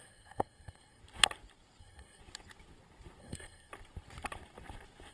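A few sharp knocks and clicks at irregular intervals over a faint rustling background, the loudest about one and a half seconds in, with no engine running.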